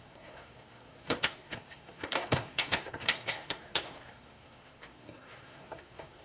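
Light metallic clicks and clacks of a video card's bracket and the slot covers rattling against a steel PC case as the card is worked loose: a quick cluster of sharp clicks over about three seconds, then a few fainter ones.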